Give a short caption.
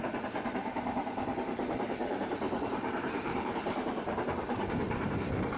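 NZR KA-class 4-8-4 steam locomotive KA 945 working hard upgrade.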